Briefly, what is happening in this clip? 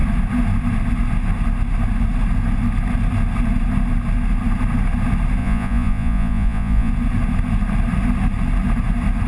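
Flex-wing microlight trike's engine and rear pusher propeller running steadily at cruise in flight, mixed with a heavy low rush of wind.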